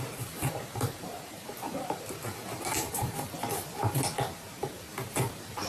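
Scissors snipping and slicing through packing tape on a cardboard box: a run of irregular short, sharp snips with light crinkling of tape and cardboard between them.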